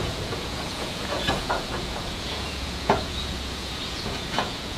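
A few light taps and clicks of a cut aluminum piece being handled and set against an aluminum frame for a test fit, over a low steady hum.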